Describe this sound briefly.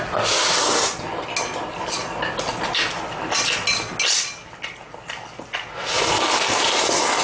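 A person slurping and chewing instant ramyeon noodles.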